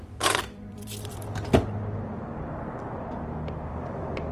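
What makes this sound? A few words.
street ambience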